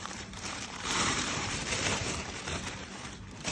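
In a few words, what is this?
wrapping paper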